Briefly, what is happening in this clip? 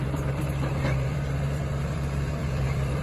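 Diesel engines of Sany excavators running. First a small Sany excavator's engine rises and falls as the machine works.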